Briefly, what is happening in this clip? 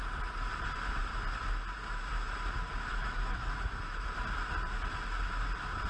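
Motorcycle cruising steadily at highway speed: a constant rush of wind buffeting the mounted camera's microphone over the drone of the engine and tyres, with no change in speed or revs.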